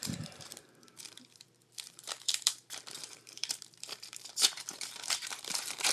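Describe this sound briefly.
Foil wrapper of a baseball card pack being torn open and crinkled by hand.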